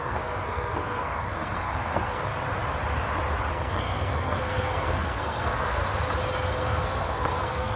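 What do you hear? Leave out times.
Steady, high-pitched chorus of insects trilling continuously, over a faint low rumble.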